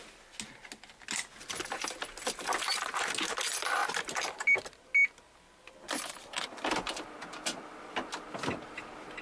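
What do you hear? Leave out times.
Handling noises in and around a Renault Kangoo Z.E. electric van: a string of clicks, knocks and rattles.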